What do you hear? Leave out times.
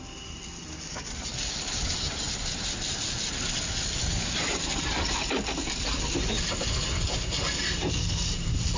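Garden hose spray nozzle jetting water onto a truck's wheel well, tyre and body panels: a steady hissing spray that shifts as the stream moves over different surfaces.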